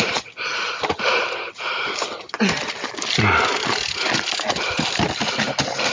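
Mountain bike descending a loose rocky trail: tyres and frame rattling and knocking over stones, with the rear hub's freewheel ratcheting as it coasts.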